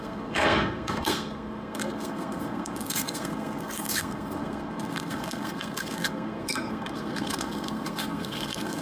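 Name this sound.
foil packet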